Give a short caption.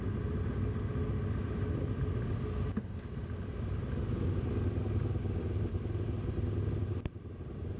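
Honda CB500 parallel-twin racing motorcycle engine running at low revs and idling in a queue of motorcycles, with other bikes' engines running around it. The sound dips briefly a few times.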